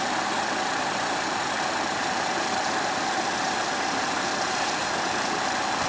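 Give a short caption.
Heavy diesel engine of a dump truck running steadily, with no revving.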